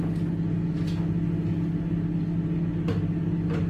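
Steady low hum, with a few light clicks and knocks of things being handled on a kitchen counter.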